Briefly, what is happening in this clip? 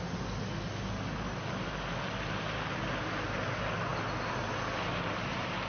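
A Freightliner M2 water truck's Cummins ISC diesel engine running as the truck drives slowly away in low gear. A steady hiss of water spray and tyres on wet gravel sits over the engine rumble.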